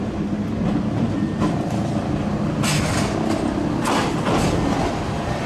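Tosaden streetcar no. 608 running slowly past close by: a steady low rumble of the tram's motors and wheels on the rails, with several short hisses about halfway through and again near the end.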